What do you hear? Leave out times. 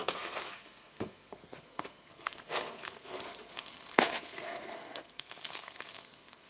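Plastic bubble-wrap bags of accessories crinkling and rustling as they are handled, with sharp crackles and small knocks against the cardboard box.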